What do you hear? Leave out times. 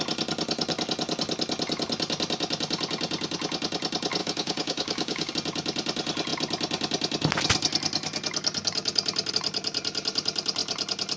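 Handmade model live steam engine with an oscillating (trunnion-mounted) cylinder, running steadily at an even speed: a fast, regular chuffing of exhaust steam with the clatter of its moving parts.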